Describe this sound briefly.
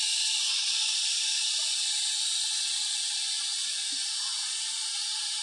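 Steady, even high-pitched drone of forest insects filling the background.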